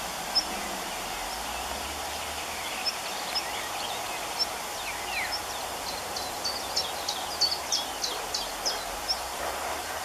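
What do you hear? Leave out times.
Small songbirds chirping and twittering: short, high notes scattered throughout, in quick runs in places, over a steady low hum and patches of low rumble.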